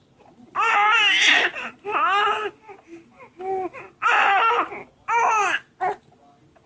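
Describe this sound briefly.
Infant cooing and babbling: a string of high, drawn-out vocal sounds whose pitch wavers up and down.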